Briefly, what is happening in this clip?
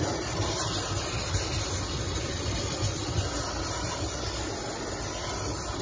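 Hot-air blower running steadily, its fan and rushing airflow aimed into a refrigerator's freezer to melt the ice blocking the evaporator coil.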